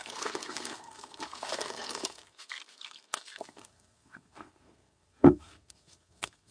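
Hands working wet diapers in a plastic bucket of wash water: water sloshing and dripping for about two and a half seconds. Then a few small knocks, and a single thump about five seconds in.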